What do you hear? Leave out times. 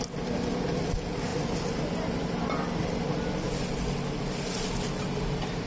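A steady low mechanical hum, with a few short sharp clicks spread through it.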